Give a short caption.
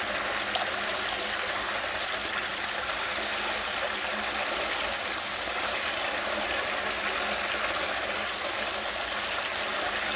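Water of a whirlpool rushing steadily as it swirls down a drain hole, with a steady low hum underneath.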